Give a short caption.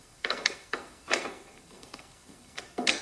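Irregular sharp clicks and knocks, about ten of them, as small screws and plastic bumper trim parts are handled and fitted by hand under the rear of a C7 Corvette.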